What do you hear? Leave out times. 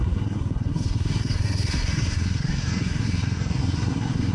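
Motorcycle engine running at low speed, heard close up from the rider's seat.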